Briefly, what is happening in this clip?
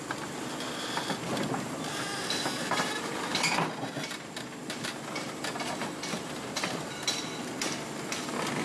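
Komatsu PC450 tracked excavator crawling onto a low-loader trailer, its steel track shoes clanking and rattling over the deck with the engine running.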